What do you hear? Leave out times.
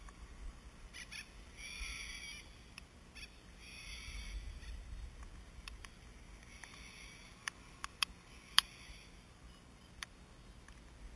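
Small quadcopter's electric motors and propellers buzzing in bursts as the throttle comes up and drops off, over a low rumble of wind on the microphone.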